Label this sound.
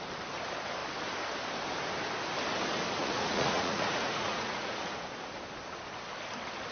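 ocean waves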